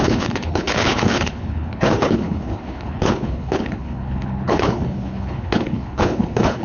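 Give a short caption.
A 200-gram consumer fireworks cake firing.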